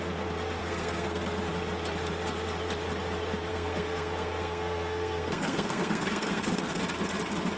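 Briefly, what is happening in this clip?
Baumalight 1P24 PTO stump grinder's cutting wheel chewing into a wood stump, with the John Deere compact tractor's engine running under load.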